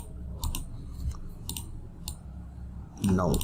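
Light, sharp clicks of a computer mouse and keyboard, one every half second or so, with a short spoken word near the end.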